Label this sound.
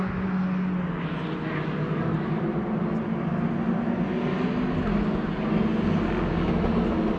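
car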